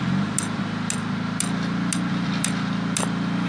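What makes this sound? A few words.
hammer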